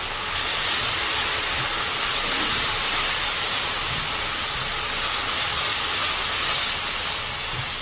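Sambal belacan chili paste sizzling in a hot wok as it is stirred, giving off a steady high hiss of steam.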